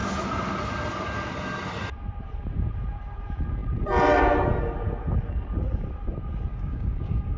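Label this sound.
train horn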